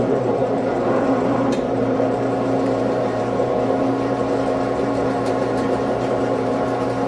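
Benchtop drill press motor running at a steady hum while a 7/8-inch bit bores a hole into a plywood panel, with a few faint clicks.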